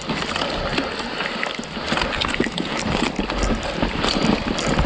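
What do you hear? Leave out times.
Mountain bike rolling down rocky, rooty singletrack: tyres on dirt and rock, with scattered knocks and rattles from the bike as it hits roots and rocks.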